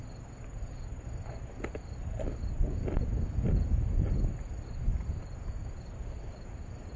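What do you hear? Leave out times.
A hard Japanese snack cracker being bitten and chewed.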